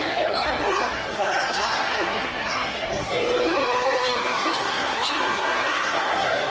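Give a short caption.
Crowd voices and shouting echoing through a gymnasium during a basketball game, with a basketball bouncing on the court floor.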